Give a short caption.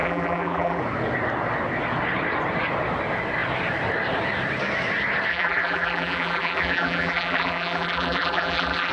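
Eurofighter Typhoon's twin Eurojet EJ200 turbofans on landing approach with the gear down, a loud steady jet noise.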